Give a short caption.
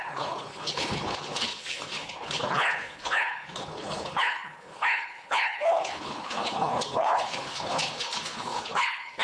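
English bulldog puppies barking over and over in rough play, short barks coming singly and in quick runs.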